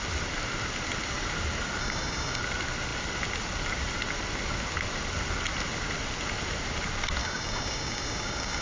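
Steady underwater hiss recorded by a Water Wolf fishing-line camera as it moves through the water, with a few faint scattered clicks. One sharp click comes about seven and a half seconds in.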